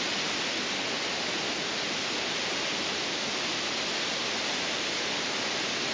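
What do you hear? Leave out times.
Waterfall: a loud, steady rush of falling water that holds evenly throughout.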